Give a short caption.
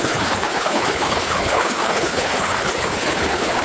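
Steady rush of flowing stream water.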